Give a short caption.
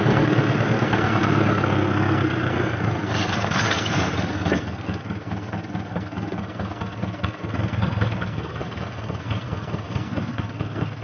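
Mitsubishi Canter dump truck's diesel engine running steadily as the truck crawls along a rutted dirt track.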